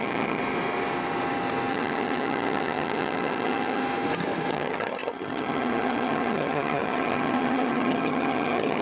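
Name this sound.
motor generator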